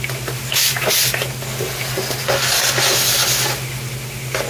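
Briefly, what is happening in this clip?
Fine-mist pump spray bottle of blue shimmer paint squirting in short hisses.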